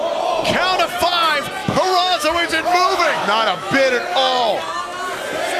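Arena crowd yelling along with the referee's ten count, many voices shouting at once. Near the start there are one or two sharp knocks or clatters.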